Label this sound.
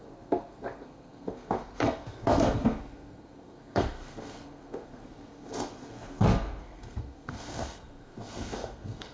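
card case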